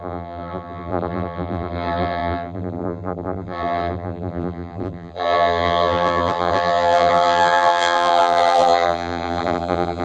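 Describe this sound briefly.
Union Pacific business train passing.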